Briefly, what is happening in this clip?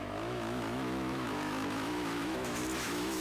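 Motocross bike engines revving hard.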